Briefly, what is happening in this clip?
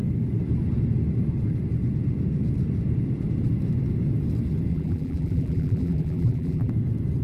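Boeing 737-800 cabin noise in the climb: a steady low drone of its CFM56-7B engines and airflow, heard inside the cabin, with a faint steady high whine over it.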